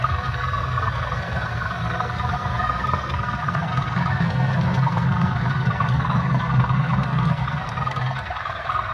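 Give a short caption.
Model diesel multiple unit running along the layout track.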